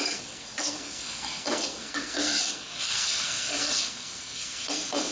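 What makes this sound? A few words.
wok stir-frying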